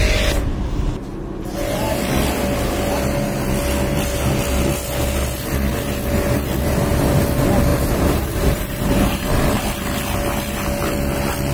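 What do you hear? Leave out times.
Pressure washer running, its motor and pump giving a steady whine under the hiss of the water jet spraying onto a car's body panels.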